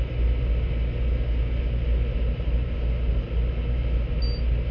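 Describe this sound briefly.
Steady rush of air and low machinery rumble from a 7.5-ton Carrier air handler, its blower drawing air through the return grille. The blower is moving only about 1,600 CFM of the 3,000 CFM the unit needs, just over half the required airflow.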